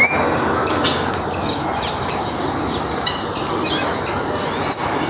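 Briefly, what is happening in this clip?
Several small songbirds chirping and calling.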